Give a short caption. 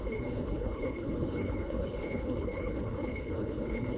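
Steady machine drone, a low hum with rushing noise, unchanging throughout, with a faint high tone pulsing evenly above it.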